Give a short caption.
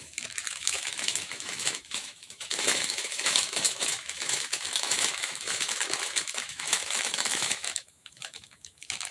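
Clear plastic bag and thin nail-art transfer foils crinkling as they are handled, in two long stretches with a quieter spell between.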